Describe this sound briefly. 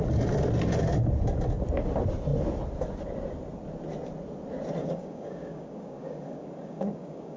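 Knocks and shuffling of a person getting up off deck boards and moving about.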